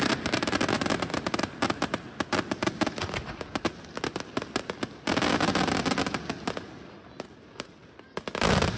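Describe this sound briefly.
Daytime aerial fireworks bursting overhead.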